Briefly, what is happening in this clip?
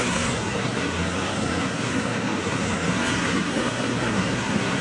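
Zeppelin NT airship's piston engines and propellers running steadily at low power while the ship stands on the ground: an even, pitched drone.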